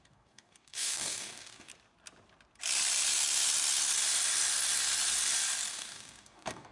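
Cordless power driver running, spinning out a camshaft sprocket bolt on the exposed timing end of the engine: a short burst about a second in, then a longer run of about three seconds that dies away near the six-second mark.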